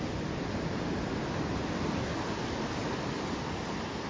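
Ocean surf breaking and washing up a sandy beach in a steady rush, with wind on the microphone.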